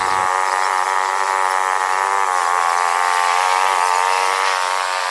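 A boat's motor running steadily, a droning hum that wavers slightly in pitch.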